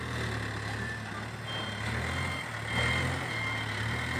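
Case backhoe loader's diesel engine working as the front loader bucket lifts and dumps soil into a tipper truck, its note swelling about three seconds in. A few short high beeps sound near the middle.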